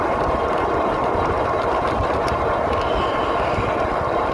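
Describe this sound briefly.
Steady riding noise from an e-bike rolling along an asphalt road: wind rushing over the microphone and tyre noise.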